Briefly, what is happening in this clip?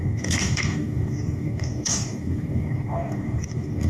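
Plastic drinking straws being slit and rolled by hand into flower stems: scattered short snips, crinkles and clicks over a faint steady hum.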